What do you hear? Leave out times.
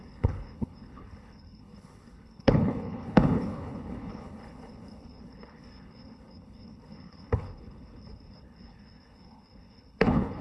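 Distant aerial fireworks shells bursting.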